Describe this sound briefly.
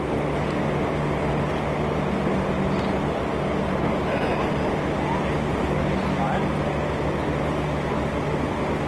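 A steady engine hum, holding even low tones, under a constant wash of noise.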